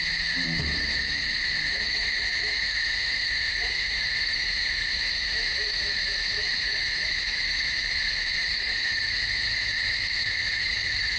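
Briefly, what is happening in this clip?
Cicadas singing in a steady, unbroken high-pitched chorus.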